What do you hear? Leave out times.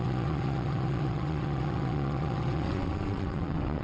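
Quadcopter drone's electric motors and propellers running with a steady, even hum heard close up from its onboard camera.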